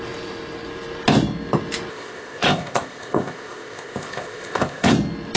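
Steel chisel being struck into a wooden block, cutting a notch: a handful of sharp knocks about a second apart, with lighter taps between.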